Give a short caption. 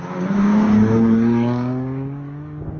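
BMW M2's turbocharged straight-six under hard acceleration as the car powers out of a corner.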